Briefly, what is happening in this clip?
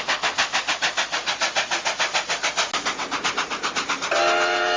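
New South Wales C38-class 4-6-2 steam locomotive 3801 pulling a passenger train, its exhaust beating in a rapid, even rhythm as it works.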